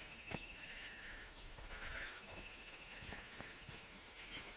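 Steady high-pitched chorus of insects buzzing in the surrounding vegetation, with a few faint footsteps on stone.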